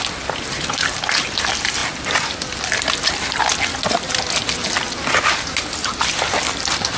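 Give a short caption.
Wet squelching and slapping of hands rubbing chunky chili paste into a raw pig head: an irregular run of soft squishes and small clicks.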